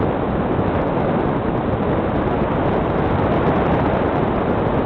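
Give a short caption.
Rushing airflow over the onboard camera of an electric RC powered glider, gliding with its motor off and its propeller folded; the noise swells and eases slowly.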